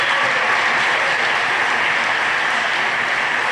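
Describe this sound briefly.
Audience applauding.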